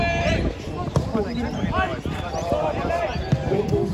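Football (soccer) ball kicked twice, two sharp thuds about a second in and again near the end, amid players' shouts across the pitch.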